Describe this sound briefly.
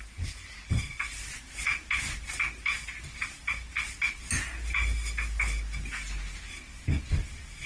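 Wooden rolling pin rolling out firm, chilled shortcrust tart dough on a floured counter: a low rumble as the pin rolls.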